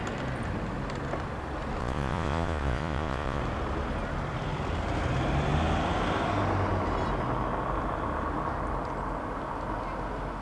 Berlin: Vermessungspunkt Maybachufer / Bürknerstraße - Klangvermessung Kreuzkölln ::: 12.04.2011 ::: 16:57
Berlin, Germany, 12 April 2011